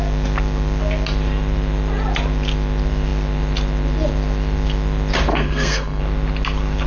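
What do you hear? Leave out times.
Eating by hand from a glass plate.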